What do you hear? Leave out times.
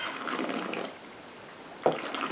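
A person tasting whisky, swishing it around the mouth and breathing through it.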